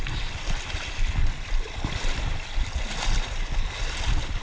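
Shallow river water sloshing and splashing in uneven pulses, with low rumbling on the microphone.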